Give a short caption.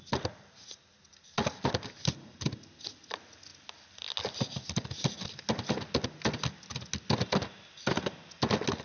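Typing on a computer keyboard.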